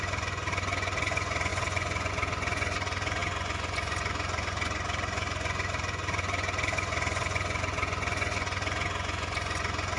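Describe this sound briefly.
Tractor engine running steadily at idle, an even low rumble that does not change.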